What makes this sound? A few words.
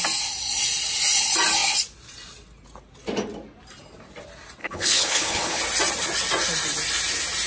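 spray jet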